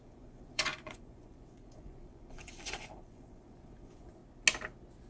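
A few light clicks and taps with a brief rustle as chopped onion is scattered by hand over beans in a disposable aluminium foil pan; the sharpest click comes near the end.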